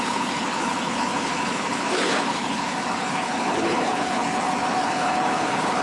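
Mitchum-Schaefer diamond-weave wire-mesh weaving loom running with a steady machine hum and a fine, rapid pulsing, with a short scraping rush about one and a half seconds in.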